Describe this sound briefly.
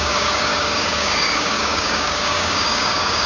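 BISSELL SpotClean Pet Pro portable carpet cleaner running steadily, its motor giving a constant whine under the rush of suction as the hand tool is drawn across the carpet.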